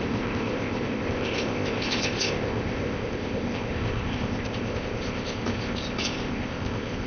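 Metal spoon and fork clinking against a plate: a quick run of clinks about two seconds in, the last one the loudest, and another short clink about six seconds in, over a steady faint hiss.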